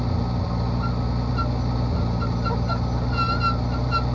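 Piston engine of a propeller aerobatic plane running steadily, heard from inside the closed cockpit. A string of short high chirps sounds over it, thickest about three and a half seconds in.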